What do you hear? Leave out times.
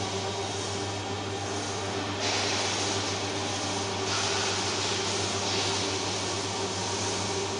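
Steady industrial machinery noise in a welding hall.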